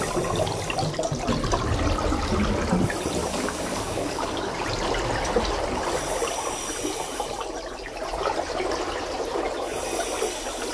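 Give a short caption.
Scuba diver breathing through a regulator underwater.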